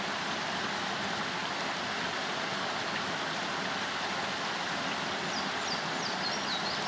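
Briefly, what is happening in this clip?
Small creek waterfall pouring into a pool, a steady rush of water, in falling rain.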